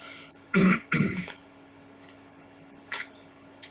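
A person coughs twice in quick succession, clearing the throat about a second in, after a short breath. Two light clicks follow near the end.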